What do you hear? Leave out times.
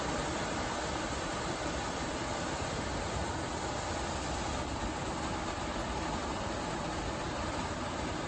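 HVAC squirrel-cage blower running as a shop fan.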